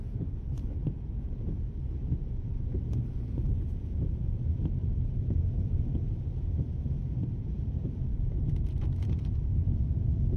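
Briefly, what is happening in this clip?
Vehicle on the move in the rain: a steady low road-and-wind rumble with a few light ticks scattered through it.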